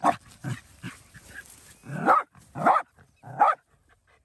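Small white spitz-type dog barking at a cat: three short, quieter barks in the first second, then three louder barks in the second half.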